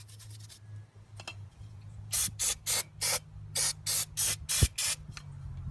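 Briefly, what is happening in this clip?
Small wire brush scrubbing hardened carbon and old oil off the top of a Kohler K301 engine in quick back-and-forth strokes.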